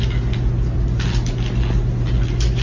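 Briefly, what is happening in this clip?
Kitten purring steadily close to the microphone, with a few brief soft rustles.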